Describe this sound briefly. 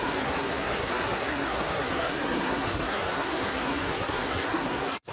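Steady hiss of steam escaping from geothermal vents (fumaroles) around a steaming hot pool.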